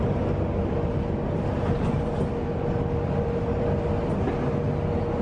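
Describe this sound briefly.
Heuliez GX 317 city bus's Iveco Cursor diesel engine and ZF automatic gearbox heard from inside the cabin while under way: a steady engine rumble with a whine that rises as the bus gathers speed.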